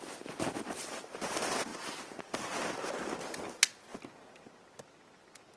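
Boots crunching and shifting in snow among rustling brush, then two sharp snaps about two seconds apart, the loudest sounds here.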